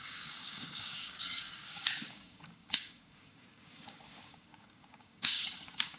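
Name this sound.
servo motor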